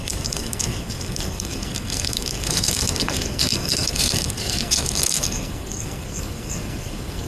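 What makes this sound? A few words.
rustling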